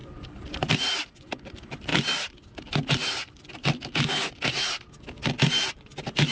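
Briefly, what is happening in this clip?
A hammer striking metal on the forklift's brake assembly.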